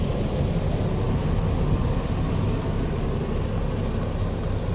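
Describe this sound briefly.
Backhoe loader's diesel engine running steadily close by, growing slightly fainter as the machine pulls away down the flooded street.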